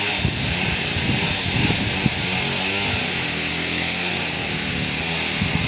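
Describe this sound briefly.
Steady low droning hum with occasional low rumbles, under a thin, high, steady whine.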